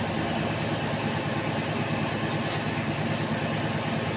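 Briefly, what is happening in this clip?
Steady, loud drone of engine-room machinery running at constant speed, an engine-like hum with no change in pitch or level.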